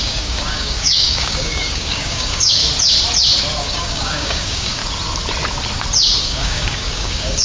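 A bird calling outdoors: short, high, downward-sweeping notes, six in all, three of them in quick succession around the middle, over a steady low background rumble.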